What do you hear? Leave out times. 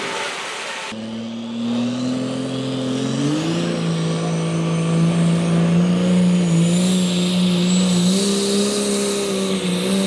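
Turbocharged Dodge Ram diesel pickup pulling a sled. The engine climbs to high revs and holds steady under load, with a rising turbo whistle.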